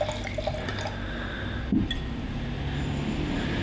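Red wine pouring from a bottle into a wine glass, with a single knock about two seconds in.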